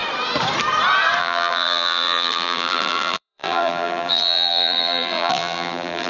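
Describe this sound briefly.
Sound of an indoor women's volleyball match in a large hall: many voices of players and spectators calling and shouting, with sharp ball hits and thuds.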